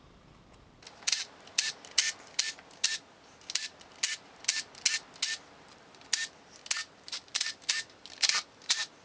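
A run of sharp, irregular clicks, about two a second, starting after a second or so of quiet: tool work on valve-cover bolts with a cordless drill-driver.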